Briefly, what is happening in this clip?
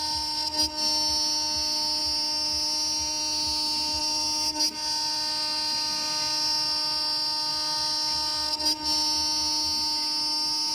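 A 24,000 rpm, 2.2 kW CNC router spindle milling a slot in aluminium plate, giving a steady, high, multi-tone whine.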